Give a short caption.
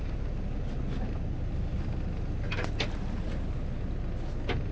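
Small fishing boat under way: the engine running steadily with hull and water noise and occasional knocks and rattles in the wheelhouse.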